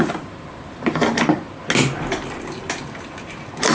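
Sharp plastic clicks and knocks from a personal cup-noodle vending machine as its clear plastic door is pushed shut and latched. A few scattered clicks, with a loud one about halfway through and another near the end as the button on top is pressed.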